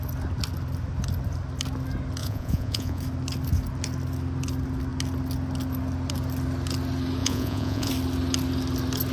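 Light, irregular clicking and jingling from a small dog being walked on a leash over a concrete sidewalk, with the leash's metal hardware and dangling tag jangling, over a steady low hum that holds one constant tone.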